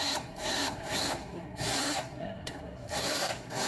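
Makita DF457D cordless drill's motor run unloaded, with its chuck off, in about six short trigger pulls, each one spinning up and winding straight back down. It is a test run of the drill after its damaged parts were replaced.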